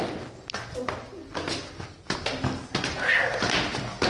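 Scattered light taps and knocks from a phone being handled and moved about, with a faint child's voice about three seconds in.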